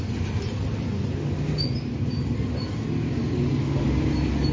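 Steady low rumble of motor vehicle traffic, swelling a little about three and a half seconds in.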